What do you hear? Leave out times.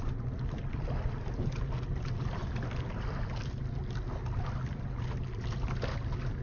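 A boat's engine running steadily at sea, with wind buffeting the microphone and water splashing against the hull.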